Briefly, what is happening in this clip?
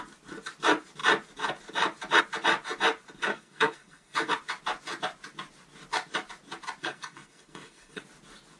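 Wooden stylus scratching the black coating off a scratch-art card in quick, short strokes, in several bursts broken by brief pauses.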